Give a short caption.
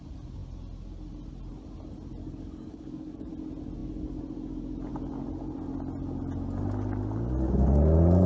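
BMW Z4 M40i's turbocharged inline-six running at low revs, growing steadily louder as the car approaches.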